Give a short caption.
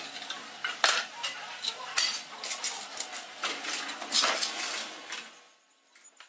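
Small metal parts and hand tools clinking and rattling on a workbench as parts are fitted to an electric motor's terminal box, in a run of irregular clicks and knocks.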